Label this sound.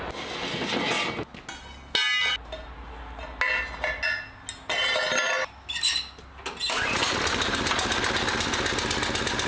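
pressure washer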